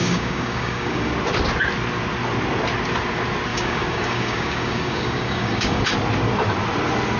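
A glass-paned patio door opening and shutting, with a latch click about one and a half seconds in and a sharper knock about five and a half seconds in as it closes, over a steady background hum.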